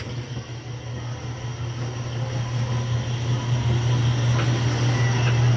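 Steady low rumble of a dark-ride vehicle rolling along its track, growing louder.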